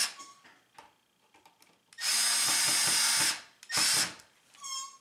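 Milwaukee cordless drill/driver running in short bursts as it drives an outlet's mounting screw into the electrical box: a brief run at the start, a longer run of about a second and a half about two seconds in, and another brief run about four seconds in.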